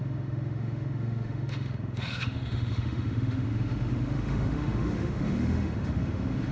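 ATV (quad bike) engines running at idle, with a short rasping burst about two seconds in and a deeper engine rumble growing louder in the second half.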